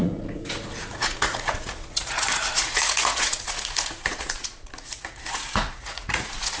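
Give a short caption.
A cardboard trading-card hobby box being opened and its wrapped card packs handled, crinkling and rustling with many small clicks.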